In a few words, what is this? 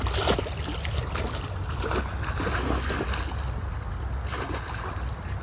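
dog splashing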